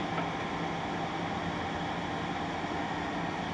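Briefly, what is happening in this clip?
1981 Clausing Colchester 8054 geared-head lathe running through its speeds: a steady gear whine with a few sharp clunks as the speed levers are shifted.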